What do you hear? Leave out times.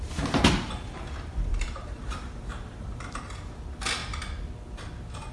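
Scattered light clicks and metallic knocks of hand tools and parts being worked on a small electric ATV during assembly, with a few louder clacks.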